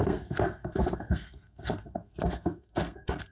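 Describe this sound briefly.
Wooden pestle pounding shredded green papaya and tomatoes in a metal bowl.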